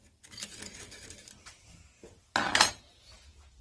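A steel round chainsaw file being handled in a metal file guide, rubbing faintly against the guide and chain, then a short, louder metallic scrape about two and a half seconds in.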